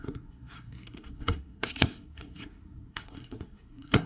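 Tin snips biting through the thick plastic of a dirt bike's rear fender: several sharp snips and cracks at uneven intervals, the loudest about two seconds in.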